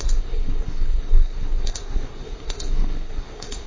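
Computer mouse clicking four times, each click a quick press-and-release pair, as a drop-down filter is chosen, over a faint steady hum.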